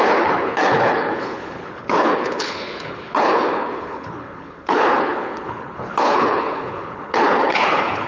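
A tennis rally: the ball cracks off the rackets about every second and a half, eight sharp hits in all, each ringing on in the echo of an indoor hall.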